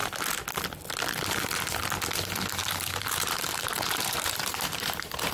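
Thin plastic deli-meat package crinkling as fingers rummage inside the torn-open bag to pull out turkey slices, stopping just before the end.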